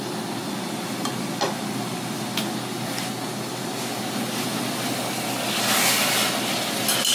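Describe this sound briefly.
Kitchen work sounds over a steady background hum.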